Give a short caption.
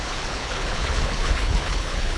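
Waves and boat wake washing and breaking, with wind buffeting the microphone as a low rumble. Outboard motors of passing boats run faintly underneath.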